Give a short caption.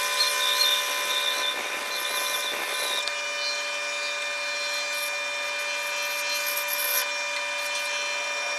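A thickness planer running loud as a board is fed into it, its pitch dipping slightly under load.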